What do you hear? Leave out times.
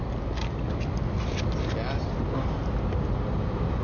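Outdoor parking-lot ambience: a steady low rumble with scattered short rustling noises.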